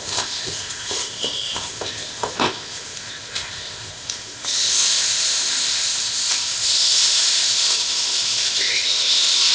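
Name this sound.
frying food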